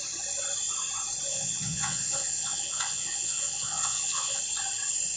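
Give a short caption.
Oxygen-fuel brazing torch flame hissing steadily as it heats copper pipe joints on a refrigerator compressor.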